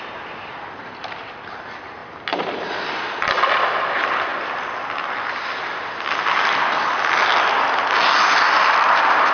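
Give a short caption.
Ice hockey skate blades carving and scraping across the ice in long swells that come and go as the skater passes, with occasional sharp taps of the stick and puck.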